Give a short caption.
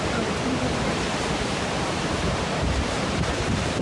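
Ocean surf washing over shoreline rocks, a steady rushing wash.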